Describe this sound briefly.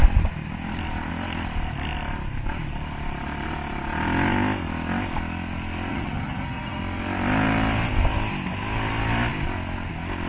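Yamaha YZ426F four-stroke single-cylinder dirt bike engine, close up from the rider's chest, revving up and easing off again and again as the rider works the throttle through the gears.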